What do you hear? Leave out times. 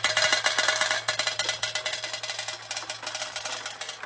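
Many glass marbles rolling and clacking against one another down a wooden marble-run track and through a plastic dish and chute, a dense, rapid clatter of clicks.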